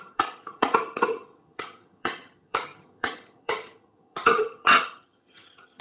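A spoon tapping and scraping against the inside and rim of a glass container, making irregular sharp clicks about two a second, as a thick spinach-and-egg purée is scraped out onto flour. Two clicks near the middle are the loudest.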